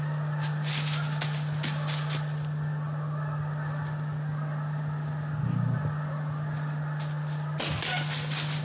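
Dry fallen leaves crackling and rustling under the hooves of a whitetail deer walking through leaf litter: a few crackles about half a second in, then a denser run near the end. A steady low hum lies under it all.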